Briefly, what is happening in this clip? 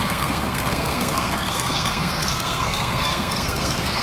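Outdoor ambience: a steady low rumble with small birds chirping in short runs of quick high calls, several times.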